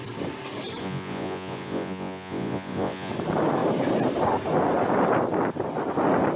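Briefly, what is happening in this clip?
Cat amphibious excavator's diesel engine running while its pontoon track chains clank and rattle as it drives through the water. The noise grows louder and rougher.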